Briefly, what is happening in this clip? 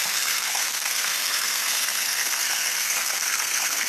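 Small garden-pond waterfall splashing and trickling steadily over rocks into the pond.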